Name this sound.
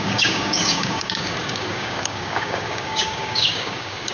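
monkey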